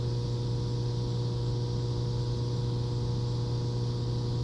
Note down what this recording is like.
Hum from sub-station and cicada along bike path. Some EMF crackle and distortion due to overhead power lines.